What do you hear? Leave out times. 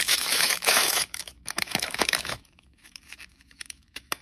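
Foil blind-bag packaging being torn open and crinkled by hand.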